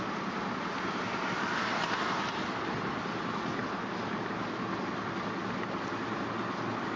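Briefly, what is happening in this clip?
Steady road noise heard inside a moving car's cabin at highway speed.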